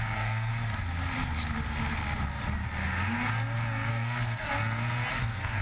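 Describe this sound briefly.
A Lynx Rave RE 600 snowmobile's two-stroke 600 H.O. SDI engine running hard, its pitch rising and falling over and over as the throttle works over a bumpy trail, heard close from a sled-mounted camera. The sound cuts out for an instant a few times.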